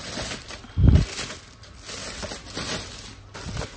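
Thin plastic bag crinkling and rustling in several bursts as it is pulled open and slid off by hand, with one dull thump about half a second in.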